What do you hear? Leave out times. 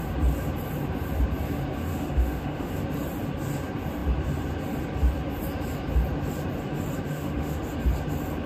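Green abrasive pad scrubbing back and forth over the steel receiver and barrel of a Remington 1100 shotgun, a steady rubbing hiss.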